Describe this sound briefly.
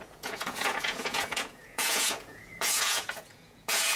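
Knife forged from a railroad spike slicing through a sheet of paper.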